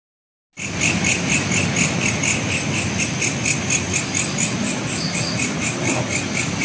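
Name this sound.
cricket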